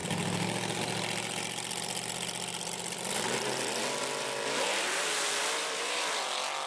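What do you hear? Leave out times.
Nitrous-fed Chevy Bel Air drag car's engine at full throttle: loud, in several long rising sweeps, each breaking off and starting again lower, as on gear changes.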